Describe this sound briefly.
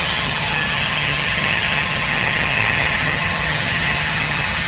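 Embraer ERJ-145's Rolls-Royce AE 3007 turbofan engines running at taxi power as the jet turns on the ramp.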